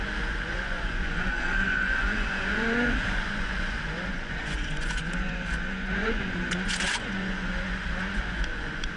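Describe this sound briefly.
Ski-Doo snowmobile engine running hard at racing speed.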